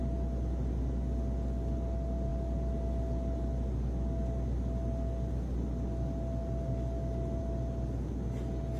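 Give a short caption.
Steady drone of an airliner cabin in flight.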